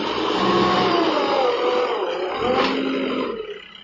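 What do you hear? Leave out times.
JCB Eco Xpert backhoe loader's diesel engine revving up and settling back again and again under load while it pushes soil with the front bucket and reverses.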